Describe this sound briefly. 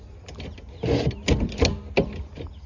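Black plastic lid of a blue plastic drum being worked loose and pulled off: scattered clicks and knocks of plastic.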